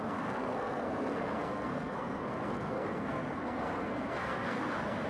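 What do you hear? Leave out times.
USAF Thunderbirds F-16 jet taking off.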